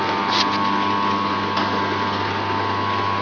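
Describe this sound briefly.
Small biscuit-making machine running steadily, a constant motor hum and whine with a few light clicks and knocks now and then.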